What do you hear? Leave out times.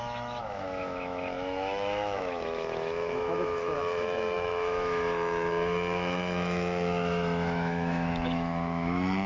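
Gasoline engine of a radio-controlled model airplane in flight, running at high revs with its propeller buzz.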